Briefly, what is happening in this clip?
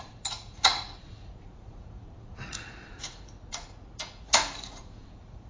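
Sporadic sharp clicks and clinks of metal hand tools and parts being handled.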